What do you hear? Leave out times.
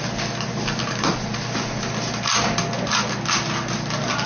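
Plastic 3x3 Rubik's cube being turned by hand during a solve: irregular clicking and clacking of the layers in quick flurries with short pauses, and a few sharper clacks. A steady low hum runs underneath.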